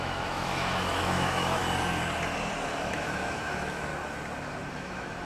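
A motor vehicle engine runs close by over general street noise. It is loudest about a second in, and its low hum drops away after about two and a half seconds.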